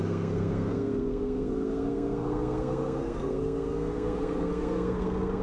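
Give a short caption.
Aprilia RSV4 Factory's V4 engine, fitted with a Yoshimura exhaust, heard from the rider's seat. Its revs climb and drop again and again through the gears as the bike accelerates and slows along the road.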